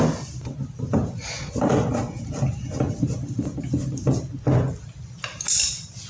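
A screwdriver working screws into a washing machine's plastic rear cover panel as it is refitted: a string of irregular light clicks, taps and knocks, the loudest about four and five seconds in.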